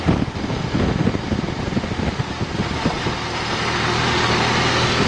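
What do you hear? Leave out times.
Motorcycle engine running under way, with wind noise.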